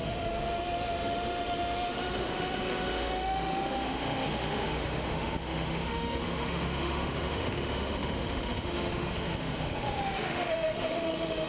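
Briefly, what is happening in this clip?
Rental go-kart engine running at high revs, heard from the driver's seat.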